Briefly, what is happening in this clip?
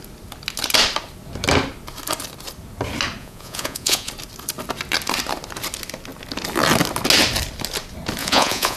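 Clear plastic shrink-wrap being torn and peeled off a cardboard product box by hand.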